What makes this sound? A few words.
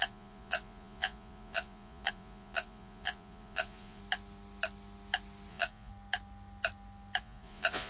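ticking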